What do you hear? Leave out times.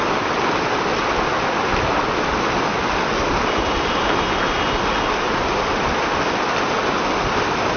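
Muddy floodwater rushing down a flooded street: a steady, even rush of water.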